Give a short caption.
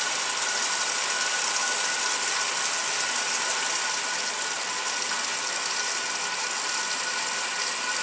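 1968 Kenmore top-loading washer agitating a load: the steady hum of its motor and transmission under the slosh of water and clothes in the tub.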